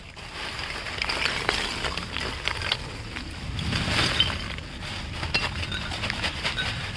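Lump charcoal poured from a plastic sack onto the ground, the hard lumps clattering and clinking as they tumble onto each other, with a louder rush of pouring about three and a half to four and a half seconds in.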